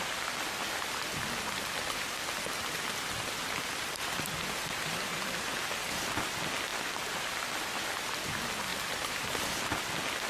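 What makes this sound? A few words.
rain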